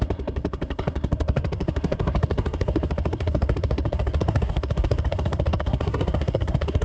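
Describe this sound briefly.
Rail speeder's small engine running steadily under way, a rapid, even popping of exhaust beats over a heavy low drone.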